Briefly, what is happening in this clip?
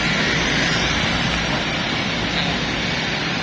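Steady road noise of passing traffic, with wind rumbling on the microphone.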